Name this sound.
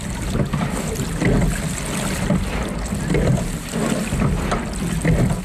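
wind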